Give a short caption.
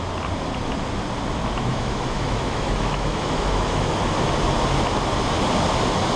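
Rhine Falls' waterfall roaring.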